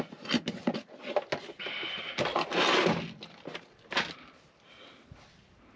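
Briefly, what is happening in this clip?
Hard plastic tackle box being opened and its tray lifted out: a busy run of plastic clicks and clatters.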